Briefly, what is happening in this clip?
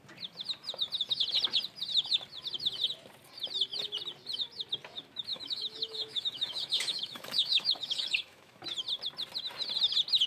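A brood of young chicks peeping constantly in rapid, high calls.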